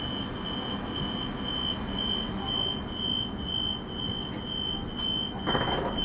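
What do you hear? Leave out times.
Door-closing warning beeps on a Transperth Bombardier B-series electric train.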